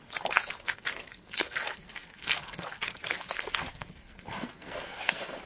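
Hands splashing and sloshing through shallow muddy water, feeling for catfish in the mud, in short irregular splashes.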